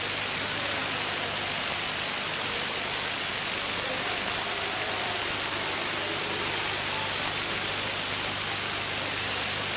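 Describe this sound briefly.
Steady hiss of an old videotape recording.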